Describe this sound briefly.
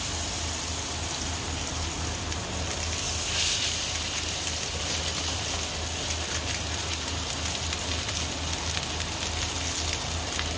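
Sirloin steak sizzling in a hot pan: a steady crackling hiss, with a low hum underneath.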